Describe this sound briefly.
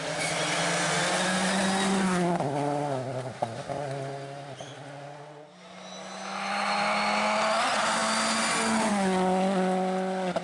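Rally cars passing at speed in a run of separate passes, each engine at high revs with its pitch stepping down and back up through gear changes, with some tyre noise.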